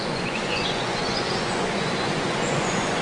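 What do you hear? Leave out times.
Rushing water of a mountain waterfall and stream.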